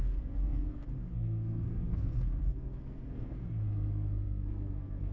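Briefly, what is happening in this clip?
Car's engine and road rumble heard from inside the cabin as it drives city streets.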